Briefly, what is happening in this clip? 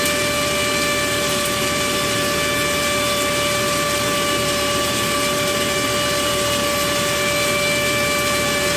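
Hasatsan H 1800 hazelnut harvesting machine running steadily as it sweeps nuts up off the leaf-covered ground: a constant engine and machinery noise with a steady high whine over it.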